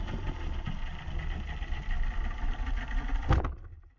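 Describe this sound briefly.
Muffled underwater rumble and water rushing past a camera housing held by a moving spearfisher.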